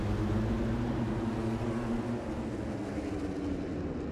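A full field of MotoGP racing motorcycles accelerating off the start grid, many engines running at high revs at once, with a few pitches rising near the end as bikes pull away.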